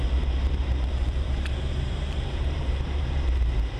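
Car cabin noise while driving: a steady low engine and road drone with tyre hiss. The low drone drops away shortly before the end.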